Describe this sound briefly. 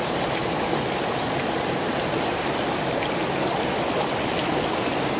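Small rocky mountain stream flowing: a steady rush of shallow water running over and around stones.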